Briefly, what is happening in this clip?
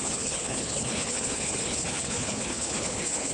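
Steady, loud noise of running aircraft machinery with a thin high whine.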